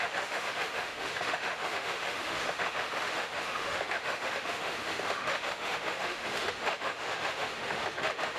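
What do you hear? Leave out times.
Freight train cars, covered hoppers and tank cars, rolling past with a steady clickety-clack of steel wheels over rail joints and the crossing's diamond.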